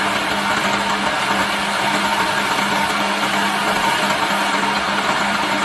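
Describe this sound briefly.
Electric motor of a wood lathe running steadily with a hum, while a hand-held tool rubs on the spinning wooden spindle with a steady hiss.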